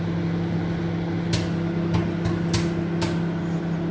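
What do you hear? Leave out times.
Microwave oven running with a steady hum while microwave popcorn pops inside.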